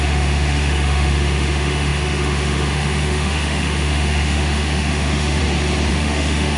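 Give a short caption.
Loaded truck's diesel engine labouring steadily at low revs as it crawls up a steep, wet hairpin climb.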